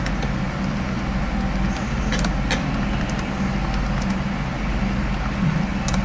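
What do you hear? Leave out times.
Steady low hum and rumbling background noise, with a few faint, scattered clicks.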